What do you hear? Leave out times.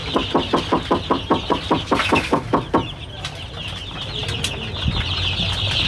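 A large flock of desi chicken chicks peeping together in a steady, high-pitched chorus.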